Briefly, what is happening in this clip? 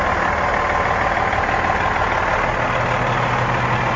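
International 9100 grain truck's diesel engine idling steadily.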